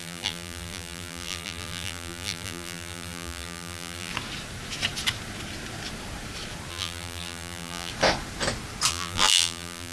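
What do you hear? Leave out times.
Hands handling a silicone clip-on pot strainer.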